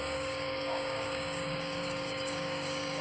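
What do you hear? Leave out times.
Pressure washer spraying foam, running steadily with a constant motor hum over the hiss of the spray.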